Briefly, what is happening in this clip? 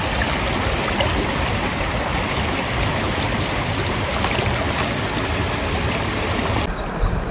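Creek water rushing over rocks as a steady, even hiss.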